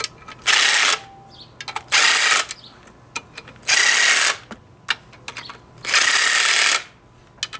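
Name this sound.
wrench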